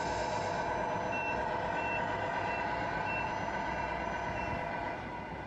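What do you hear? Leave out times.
Sound unit of a Tamiya Scania R470 RC truck playing a simulated diesel engine running and revving.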